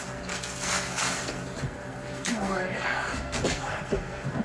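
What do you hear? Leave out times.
Kitchen handling sounds: scattered knocks, clatters and rustles of dishes, containers and food being moved on a counter.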